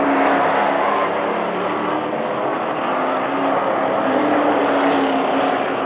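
A field of stock cars racing around an oval track. Several engines run hard at once, their overlapping tones shifting in pitch as the cars go round.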